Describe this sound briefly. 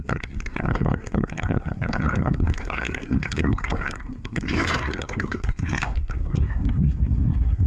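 Underwater sound through a GoPro's waterproof housing: water rushing and bubbling with crackling clicks.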